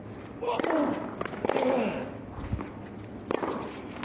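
Tennis ball struck by rackets in a serve and the rally that follows: sharp pops about a second in, again around a second and a half, and once near the end. A voice calls out over the first shots.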